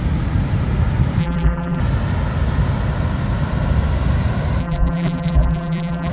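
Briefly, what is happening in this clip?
Wind buffeting the microphone in a rough, fluttering low rumble, over the steady hiss of sea surf breaking on a sandy beach.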